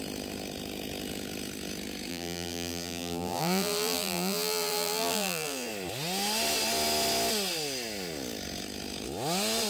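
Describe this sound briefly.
Stihl MS 500i chainsaw, a fuel-injected two-stroke, revving up to full throttle and cutting through a log.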